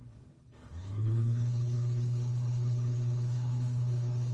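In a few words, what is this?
electric motor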